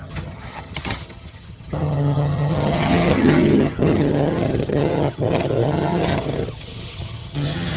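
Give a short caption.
Dirt bike engine being ridden.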